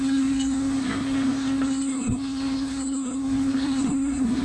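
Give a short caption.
Steady hum of the bass boat's electric trolling motor, with a few sharp knocks against the hull.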